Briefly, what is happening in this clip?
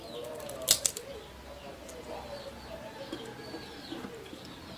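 Boiled peanut shells cracked open by hand.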